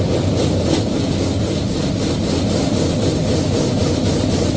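Rail bike's steel wheels rolling along the rails: a steady, loud rumble with faint, rapid ticking over it.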